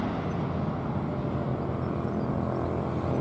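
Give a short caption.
Jet engines of a Boeing 777-300ER (GE90s) passing close by on landing approach.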